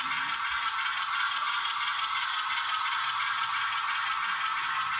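HO-scale Bachmann model diesel locomotive running on its track, heard as a steady, tinny rattle and whir with almost no low end.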